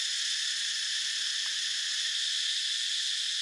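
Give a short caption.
Steady insect chorus, a continuous high-pitched drone that holds the same level throughout.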